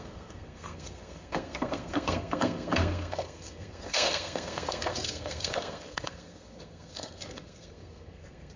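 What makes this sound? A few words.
handling noise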